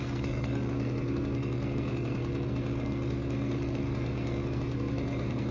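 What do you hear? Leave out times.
Chainsaw engine idling steadily at a constant speed, with no revving.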